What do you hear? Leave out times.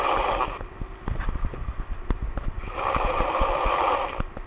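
A person snoring steadily in deep sleep, heard over a phone call.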